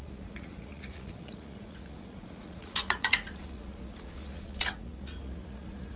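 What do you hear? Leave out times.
Small metal clinks from clothes on display being handled.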